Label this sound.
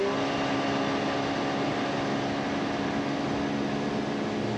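boat motor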